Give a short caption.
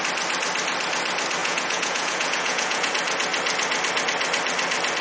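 Industrial multi-head embroidery machine stitching at speed, applying sequins and rattail cord: a loud, steady, rapid mechanical clatter of the needle mechanism.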